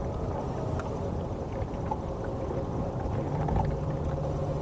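Boat motor running steadily: a low rumble with a steady hum, a deeper hum joining about three seconds in.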